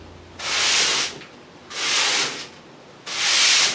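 Broom bristles sweeping across a concrete floor through broken Play-Doh chunks, three brushing strokes about a second and a quarter apart.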